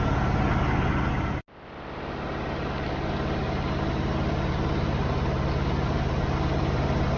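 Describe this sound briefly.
Diesel semi-truck engine idling.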